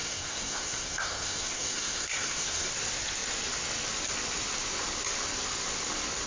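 Batter-coated tempeh pieces frying in hot oil in a pan: a steady sizzle, with a few light clicks and taps over it.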